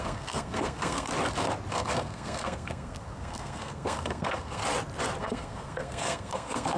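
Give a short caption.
Fillet knife cutting and scraping through a sheepshead fillet, separating meat from ribs and tough scaled skin: a run of irregular short scrapes and clicks of the blade against skin, bone and the plastic table top.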